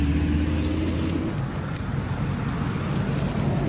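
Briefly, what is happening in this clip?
A motor vehicle's engine going past.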